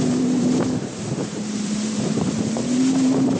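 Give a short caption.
A fishing boat's outboard motor running at speed across choppy lake water, its pitch stepping up and down repeatedly.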